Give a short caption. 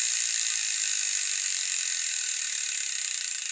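e*thirteen SL rear hub freewheeling as the spun wheel coasts: a fast, even ratchet buzz of the freehub pawls that slows down steadily.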